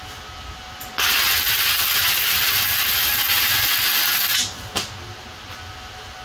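Electric welding arc on steel plate: a steady crackling hiss that starts suddenly about a second in, runs for about three and a half seconds and cuts off. A single click follows shortly after.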